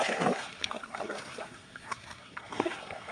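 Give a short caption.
Shallow muddy water splashing and sloshing in small, irregular bursts as it is worked by hand and with a bamboo-framed push net.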